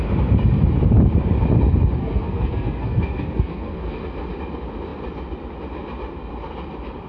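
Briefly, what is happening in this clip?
Freight train of BTPN tank wagons rolling past at close range, their wheels running loudly on the rails.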